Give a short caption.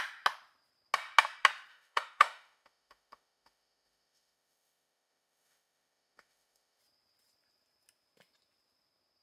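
A blade chopping bamboo: single sharp strikes.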